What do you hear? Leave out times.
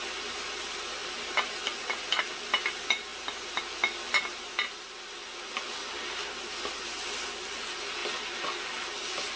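Ground chicken and diced onion sizzling in a frying pan as they are stirred with a wooden spoon.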